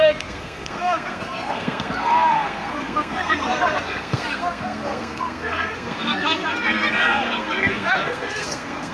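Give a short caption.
Voices of players and spectators calling out and talking around a football pitch, with the occasional knock of the ball being kicked.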